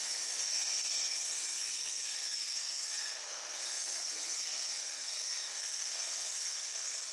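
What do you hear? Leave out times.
Hydraulic power unit of a PET bottle baling press running.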